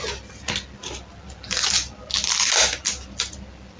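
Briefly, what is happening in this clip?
Brown packing tape being pulled off its roll, several short tearing pulls with crinkling of the tape between them.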